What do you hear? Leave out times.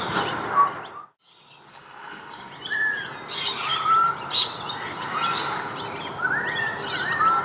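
Several wild birds calling over one another in a park: quick high chirps mixed with a repeated short rising note.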